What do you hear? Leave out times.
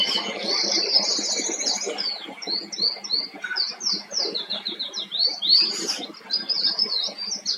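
Male Island Canary (wild canary) singing.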